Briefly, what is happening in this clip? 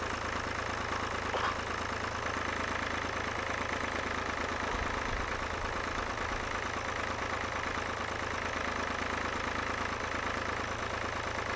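David Brown tractor engine running steadily while it drives the hydraulics of a trailer-mounted log-loader crane, with a few faint knocks.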